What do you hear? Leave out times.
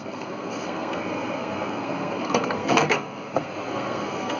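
Handling knocks in a kitchen.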